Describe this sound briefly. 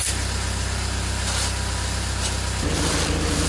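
Avant compact loader's engine running steadily at idle, its note stepping up and down in speed several times as the mixer attachment works. A few short scrapes and rattles of a shovel and dry mix going into the concrete mixer drum.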